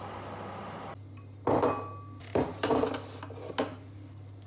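Kitchenware being set down and handled on a table: a metal baking tin and a ceramic bowl give about half a dozen sharp clatters and knocks, the loudest about one and a half seconds in, with a brief ring after it.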